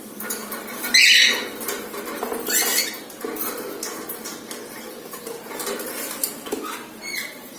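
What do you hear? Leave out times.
Cockatiels at a wooden nest box.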